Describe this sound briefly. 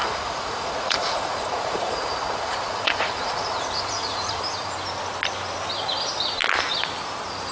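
Six sharp, irregular knocks or clicks over quiet outdoor ambience.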